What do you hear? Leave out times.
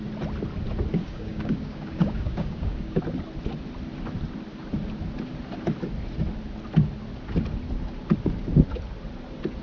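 Bow-mounted electric trolling motor humming steadily as it holds the boat in place, with irregular light slaps of wind-driven chop against the hull.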